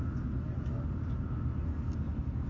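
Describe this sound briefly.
Running noise inside the passenger cabin of an N700S Shinkansen train travelling along the line: a steady low rumble with a faint hum above it.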